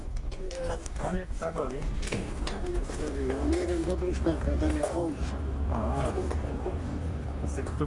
ostrava, lunapark III, day after